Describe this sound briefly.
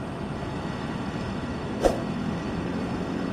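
Steady city traffic noise heard from high above the streets: a continuous low rumble of road traffic.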